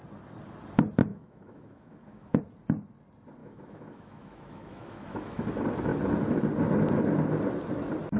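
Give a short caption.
Aerial fireworks bursting over a bay.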